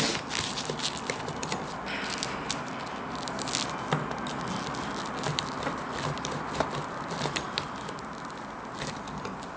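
Bamboo sushi rolling mat (makisu) squeezed and pressed by hand around a sushi roll, its slats giving many small irregular clicks and rustles.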